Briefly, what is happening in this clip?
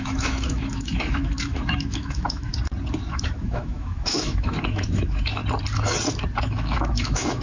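Close-miked eating of thick sauce-coated noodles: wet slurping and chewing, with many quick sticky mouth smacks and clicks.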